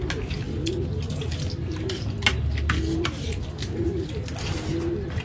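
A dove cooing over and over in short, low notes, about one a second, with light clicks and taps of cutlery and shells on plates.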